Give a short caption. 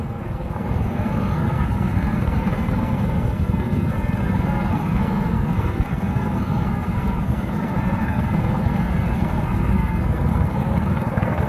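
Turbine helicopters running: a steady jet-turbine whine over the dense low rumble of turning rotors, with one helicopter in the air nearby.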